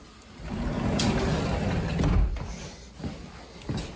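A house door open onto the outside, outdoor background noise coming in, then the door shutting with a single heavy thump a little over two seconds in.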